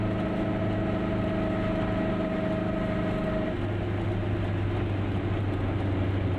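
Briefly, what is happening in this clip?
Glas Goggomobil's air-cooled two-stroke twin-cylinder engine running steadily while driving, heard from inside the small car's cabin.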